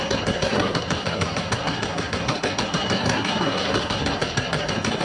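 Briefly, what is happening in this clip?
Excavator-mounted hydraulic rock breaker hammering rock.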